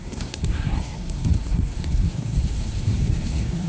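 Open wood fire crackling under chicken on a wire grill, with scattered sharp pops over a low steady rumble.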